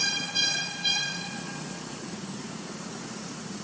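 A high, steady-pitched ringing tone struck three times in quick succession, about half a second apart, each stroke fading away over a second or so, over a faint steady background hum.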